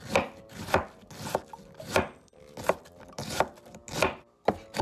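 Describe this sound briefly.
Chef's knife mincing an onion on a plastic cutting board.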